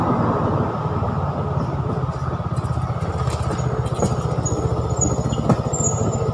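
Yamaha Virago V-twin motorcycle running at low speed as it rides past on a gravel track, with a steady engine beat.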